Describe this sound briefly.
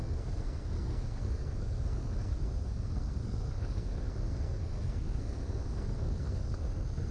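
Steady low rumble of an aircraft in flight, heard from on board, unchanging throughout.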